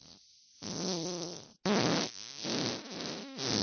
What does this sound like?
Zoom H1n fart